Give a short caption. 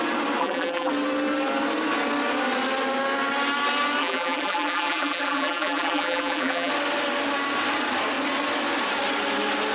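A pack of Legends race cars at full race speed, their Yamaha four-cylinder motorcycle engines running hard.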